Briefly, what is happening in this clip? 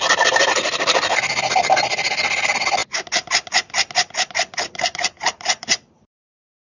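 Sandpaper on a spinning rod rasping against the inside of a PVC pipe fitting, sanding its bore smooth.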